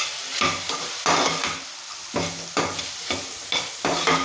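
A perforated steel ladle stirs and scrapes chopped tomatoes and onions around an aluminium pan in short strokes, about two to three a second. Under the strokes is the faint sizzle of the vegetables sautéing in oil.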